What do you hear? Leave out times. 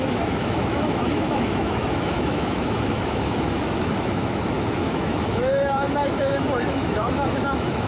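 Steady rush of fast-flowing river water.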